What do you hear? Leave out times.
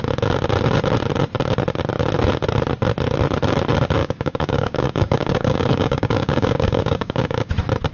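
Daytime fireworks barrage: a dense, continuous run of rapid bangs and crackles from bursting smoke shells, merging into a steady rumble and swelling just before it stops.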